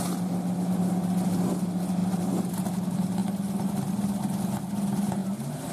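Drag-race car engines held at steady revs on the starting line, a constant drone, then the pitch breaking and climbing as the cars launch about five seconds in.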